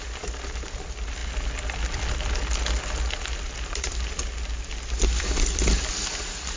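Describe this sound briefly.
Hardtail mountain bike riding over a rocky dirt singletrack: tyres crackling and crunching on the gravel, with sharp clicks and knocks as the bike jolts over rocks, over a steady low wind rumble on the microphone.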